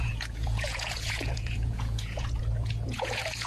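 Light, irregular water splashing and trickling over a steady low hum.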